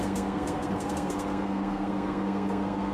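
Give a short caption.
Inside a Gillig Advantage transit bus under way: its Cummins ISM diesel engine and Voith D864.5 automatic transmission run steadily, giving a constant drone with several held whining tones over road noise.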